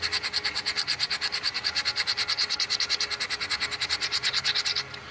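Fast rhythmic rubbing of an abrasive pad back and forth across the cast-iron deck surface of a Chevy 3.1 V6 engine block, at about nine strokes a second, scouring oil carbon off to bright bare metal. It stops about four and a half seconds in.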